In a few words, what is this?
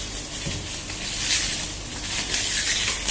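plastic wrap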